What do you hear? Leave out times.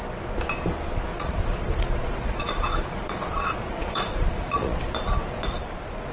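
Cutlery clinking against dishes at a meal.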